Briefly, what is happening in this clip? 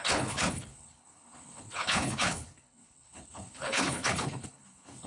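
Slide-hammer dent puller pulling a dent out of a Toyota Celica's steel bonnet.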